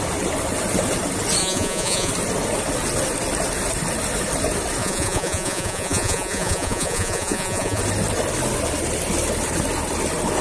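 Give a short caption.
Steady outdoor background hiss by a muddy creek.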